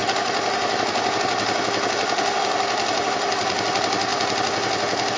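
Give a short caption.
Singer 20U industrial zigzag sewing machine running steadily as it stitches a tacking line around an appliqué through tear-away stabilizer.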